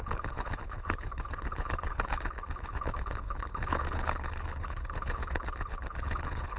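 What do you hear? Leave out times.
Engine of a small outrigger fishing boat running steadily, with a constant low rumble beneath a steady hum.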